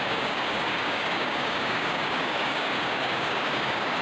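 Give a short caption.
Rain falling steadily, an even unbroken hiss.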